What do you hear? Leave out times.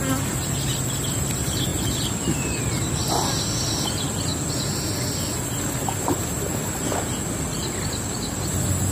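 Insects droning in one steady high tone, with a few faint chirps.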